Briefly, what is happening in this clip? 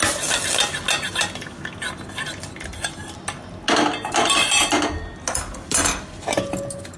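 Steel pot and perforated steel colander clinking and knocking together as boiled cluster beans are tipped out to drain.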